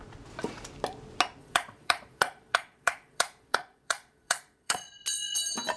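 Reverse chopping: a heavy piece of wood is struck again and again down onto the thin edge of a W2 steel knife, making sharp, even wooden knocks about three a second. A louder hit comes near the end, followed by a brief ringing clatter.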